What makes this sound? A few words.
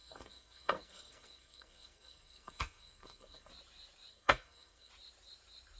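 knocking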